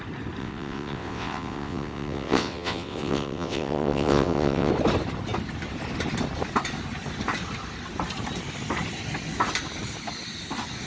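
Ty42 steam locomotive rolling slowly past, its wheels and running gear clanking and knocking irregularly over the rails, with a hiss of steam that swells about four seconds in.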